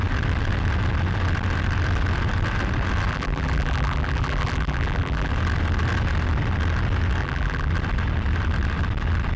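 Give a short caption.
Cessna 140's engine and propeller droning steadily in flight, heard with wind rush from a camera mounted under the wing.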